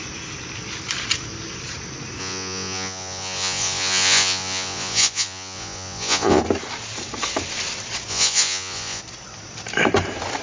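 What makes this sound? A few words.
scissors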